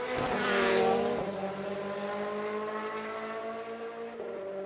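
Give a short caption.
Rally1 hybrid rally cars at full speed on a tarmac stage, their engines' pitch climbing and dropping through gear changes.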